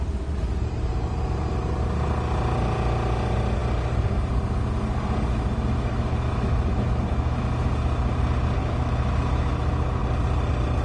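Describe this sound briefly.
Stadler FLIRT diesel multiple unit in motion: a steady low rumble of the train running on the track.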